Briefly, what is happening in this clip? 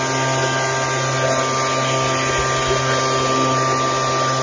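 Backpack power sprayer (Bolo pump) running steadily at one even pitch while it sprays liquid onto crops.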